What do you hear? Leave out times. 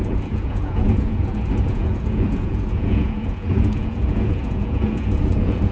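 Passenger train running over a river bridge, heard from inside the carriage: a steady rumble with a low hum underneath.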